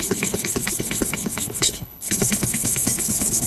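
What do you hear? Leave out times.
A Deba knife's steel scraping back and forth on a Shapton Glass 320-grit whetstone during freehand sharpening.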